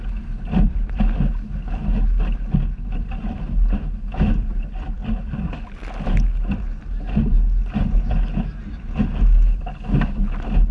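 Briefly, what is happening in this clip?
Wind buffeting the microphone and water slapping and rushing along the hull of a small sailing dinghy under way in choppy water: a constant low rumble broken by frequent irregular thumps and splashes.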